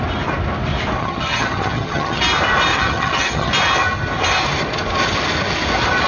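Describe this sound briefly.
Tractor-drawn two-row plastic mulch layer at work laying film on raised beds: a steady, loud mechanical rattle and clatter with scattered knocks.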